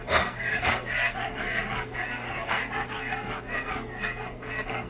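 Dogs, among them a bloodhound, panting and sniffing in quick breathy puffs with their noses down, searching for a scent.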